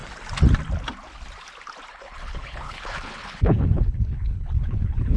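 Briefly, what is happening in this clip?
A shallow creek trickling.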